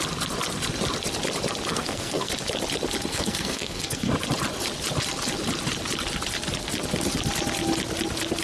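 Footsteps and rustling of a person walking on a grassy track. About seven and a half seconds in, a faint steady hum from a distant motor joins in, the sound of someone working in the woods.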